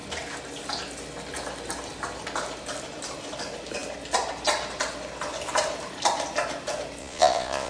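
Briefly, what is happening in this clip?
An American bully chewing and gnawing a large raw turkey leg.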